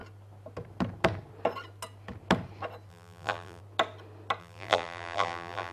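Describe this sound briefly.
Chef's knife mincing garlic cloves.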